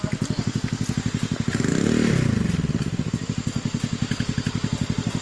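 KTM RC 390's single-cylinder engine idling with a quick, even beat, given one short throttle blip about two seconds in that rises and falls back to idle.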